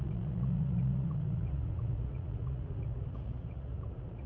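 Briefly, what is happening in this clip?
Diesel engine and road noise heard from inside a heavy truck's cab at highway speed.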